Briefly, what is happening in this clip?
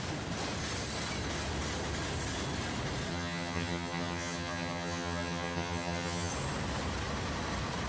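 Freight train cars rolling past close by: a steady, loud rumble and rattle of wheels and cars on the rails, with a faint wheel squeal coming in during the later part.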